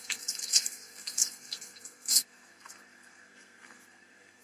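Flour-coated zucchini slices crackling and popping in hot vegetable oil in a frying pan as a slice is lifted out, with one sharper click a little over two seconds in. After that the crackling dies down to near quiet.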